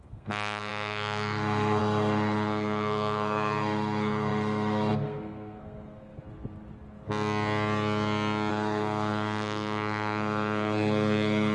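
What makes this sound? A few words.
ship horn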